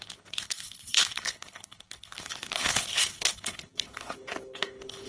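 Foil Pokémon TCG booster pack wrapper crinkling as it is torn open by hand, a dense run of crackles.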